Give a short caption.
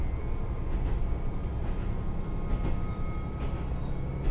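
Cabin running sound of an Akechi 100-series diesel railcar, its Niigata DMF13HZ diesel engine pulling under power as the car gathers speed up a gentle grade, with wheel and rail noise and clicks over the track.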